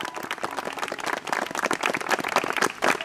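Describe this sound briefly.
A small crowd of guests applauding.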